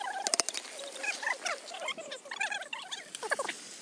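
A chorus of small animals calling, many short overlapping chirp-like calls, with a single sharp click about half a second in.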